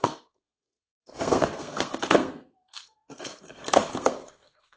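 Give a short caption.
Plastic stretch wrap and tape on a cardboard box being slit with a box cutter and pulled away.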